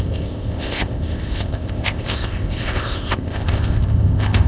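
Paper pages of a handmade journal made from an old hardback book being handled and turned, with soft rustles and a few short crackles of paper, over a faint low hum.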